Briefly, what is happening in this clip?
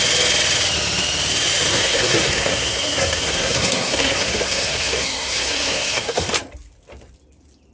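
A cordless drill drives a Milwaukee Hole Dozer bi-metal hole saw through a Sprinter van's steel roof panel.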